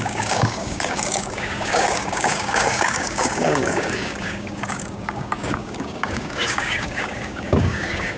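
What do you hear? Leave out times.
Water splashing and sloshing against the hull of a small fishing boat, with scattered sharp clicks and knocks and a few brief low words.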